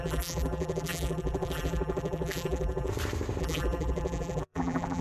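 Footsteps crunching on a dirt trail, about six steps, over a steady low hum with a fast fine rhythm.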